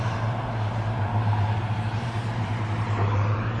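Diesel engine of nearby logging equipment running steadily at a constant pitch, a strong low hum.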